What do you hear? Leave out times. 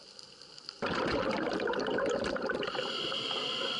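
Scuba diver breathing through a regulator.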